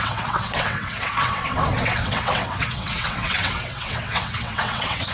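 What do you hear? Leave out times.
Water dripping.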